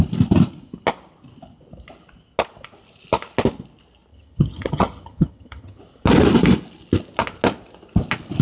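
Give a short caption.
Fireworks going off.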